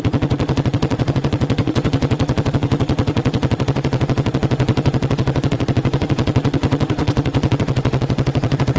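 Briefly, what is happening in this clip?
1986 Honda TRX200SX single-cylinder four-stroke engine running at a steady idle close by, a rapid even popping from the exhaust.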